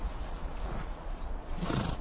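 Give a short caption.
Shallow water trickling and sloshing steadily, with a few sharper splashes standing out now and then.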